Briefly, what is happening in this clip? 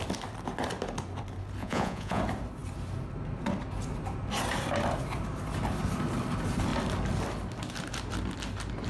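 Packaging being opened by hand: kitchen scissors cutting the tape on a cardboard box.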